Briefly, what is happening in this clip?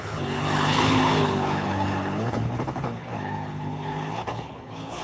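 Drift cars' engines revving hard, the pitch climbing and dropping again and again as the throttle is worked, over tyres squealing and screeching under sustained wheelspin.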